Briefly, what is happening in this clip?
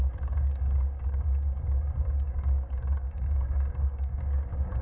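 Wind buffeting a GoPro's microphone on a moving road bike: a loud, steady low rumble, with faint tyre-on-asphalt noise beneath it.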